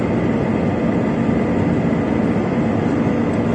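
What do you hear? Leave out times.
Jet airliner cabin noise heard from a window seat over the wing: the turbofan engines' steady drone and the rush of air past the fuselage, with a low hum and a faint higher whine that hold steady throughout.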